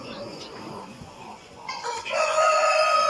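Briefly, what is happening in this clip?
Roosters crowing.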